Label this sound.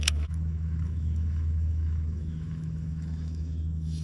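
kayak drive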